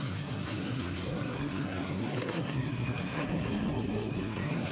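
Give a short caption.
Honda 40 hp four-stroke outboard motor running at speed, with water rushing and splashing along the hull and wake.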